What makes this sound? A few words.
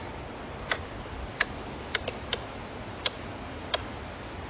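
squirrel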